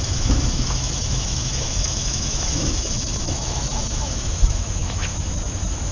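Steady high-pitched drone of insects over a low rumble, with a single light tap a little past halfway.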